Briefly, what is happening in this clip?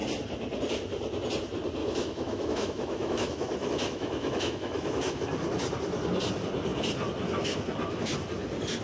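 Archive recording of a Gresley three-cylinder steam locomotive hauling an express at speed.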